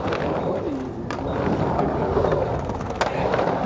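Skateboard wheels rolling on the bare concrete of an empty swimming pool. There are a few sharp clicks, the loudest about three seconds in.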